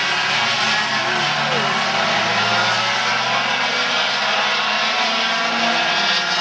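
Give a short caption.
Several racing go-kart engines running hard on track, their whine rising and falling in pitch again and again as the karts accelerate, lift off for corners and pass by.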